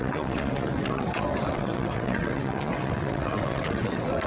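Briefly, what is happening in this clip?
Background chatter of a crowded hall, with scattered sharp clicks of flick-to-kick table-football figures striking the ball on the cloth pitch.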